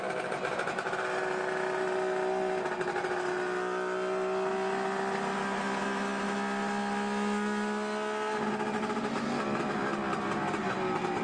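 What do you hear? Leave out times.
DKW 1000 cc three-cylinder two-stroke engine racing, heard from inside the car's cabin. The revs climb and fall again and again.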